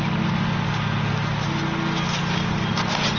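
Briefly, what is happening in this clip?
A steady low engine-like hum.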